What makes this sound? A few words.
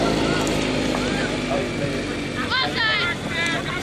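engine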